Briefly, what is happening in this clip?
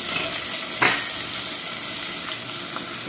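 Sliced onions sizzling in hot oil in an aluminium pot, the sizzle easing slowly, as they are stirred with a wooden spatula, with scattered clicks against the pot.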